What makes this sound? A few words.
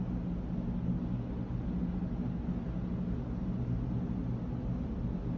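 ship engine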